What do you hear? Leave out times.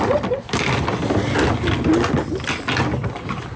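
Light plastic clacks and knocks as red plastic toy bowls and a scoop are handled on a wooden table, a few separate taps.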